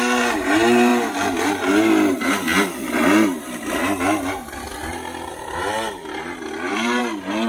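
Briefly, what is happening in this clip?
OS GT33 single-cylinder two-stroke petrol engine of a radio-controlled Extra 330 aerobatic plane in flight, its pitch swinging up and down again and again as the throttle is worked through the manoeuvres.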